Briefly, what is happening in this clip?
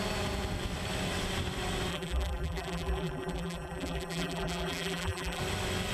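DJI Phantom quadcopter's motors and propellers running, heard up close from the drone's own camera.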